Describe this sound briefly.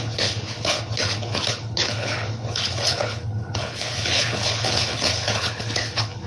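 A utensil stirring a thick mix of sugar and coconut oil for a sugar scrub in a bowl: continuous gritty scraping with many small clinks against the bowl.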